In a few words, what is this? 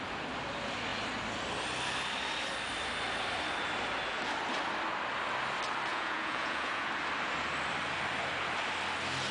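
traffic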